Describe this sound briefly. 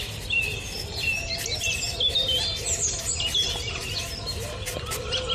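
Many small birds chirping and twittering in a busy, overlapping chorus of quick high notes.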